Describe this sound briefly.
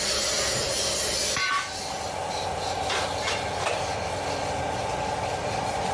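Metallic clanks and ringing knocks as steel channel and angle members of a rickshaw chassis frame are set down and struck with a hammer.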